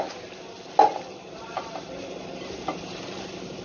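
Hand mixing oily, spice-coated knol khol chunks and leaves in a plastic-lined bowl: soft squishing and rustling with a few crackles, the sharpest near the start and about a second in, over a faint steady hum.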